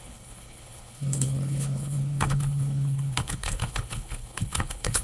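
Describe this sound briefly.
Typing on a computer keyboard: short runs of key clicks.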